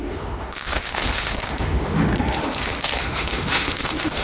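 Crinkly wrapper of a ration-pack cranberry cereal bar crackling as it is handled and opened, starting suddenly about a second in and going on in irregular rustles.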